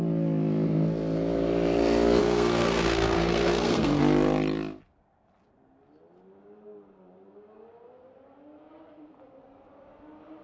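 A motorcycle engine running loud and steady, swelling for about three seconds, then cut off abruptly about five seconds in. After that a much fainter engine is heard, its pitch rising and falling.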